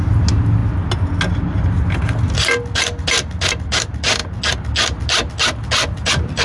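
Ratcheting wrench clicking about four times a second as a shock absorber mounting bolt is tightened by hand. The clicks start about two and a half seconds in, after a low rumble.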